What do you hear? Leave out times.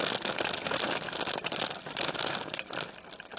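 Mountain bike riding over a dirt singletrack, heard close up from the frame of a Specialized Stumpjumper: tyres rolling and crunching on the dirt while the bike rattles and clatters over bumps.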